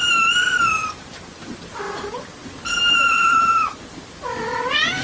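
A cat meowing in three long, high calls of about a second each, with a short, lower call between the first two. The last call rises and then falls in pitch.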